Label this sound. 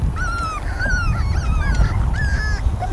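puppy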